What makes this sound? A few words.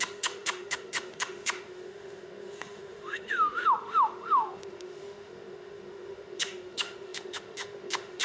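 whistle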